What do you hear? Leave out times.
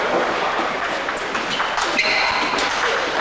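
Table tennis rally practice: a steady stream of sharp clicks of celluloid balls striking paddles and tables, irregular and overlapping as several tables play at once, with faint voices behind.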